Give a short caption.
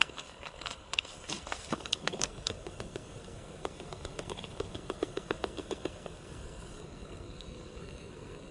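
Camp cooking gear and a packet being handled.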